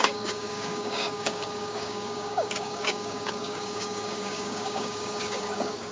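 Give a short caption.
A steady machine hum holds one fixed pitch throughout. Over it come scattered metallic clicks and knocks of transmission parts being handled.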